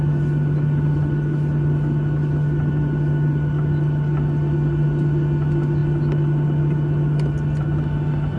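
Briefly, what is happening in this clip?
Boeing 737-800's CFM56-7B jet engines at taxi power, heard inside the cabin as a steady low hum and rumble.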